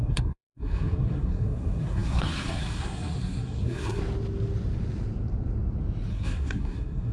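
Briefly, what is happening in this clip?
Wind rumbling on an action-camera microphone by the water, broken by two brief silent gaps.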